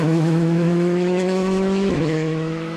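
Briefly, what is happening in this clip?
Group R5 rally cars, among them a Škoda Fabia and a VW Polo, each pass in turn under hard acceleration. The engine note climbs in pitch and drops back at each gear change, over and over.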